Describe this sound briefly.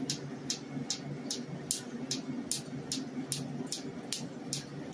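Q-switched Nd:YAG tattoo-removal laser firing pulses into the skin.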